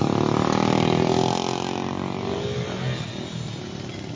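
A motor vehicle's engine running close by, its pitch rising slightly, then fading away over the second half as it moves off.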